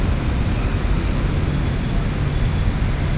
平安公園, Da’an Dist., Taipei City - in the Park
in the Park
Taipei City, Taiwan, 28 July